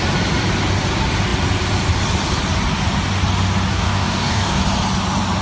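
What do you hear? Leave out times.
Massey Ferguson 6290 tractor's diesel engine running steadily as it pulls a Krone Comprima CF 155 XC baler-wrapper past.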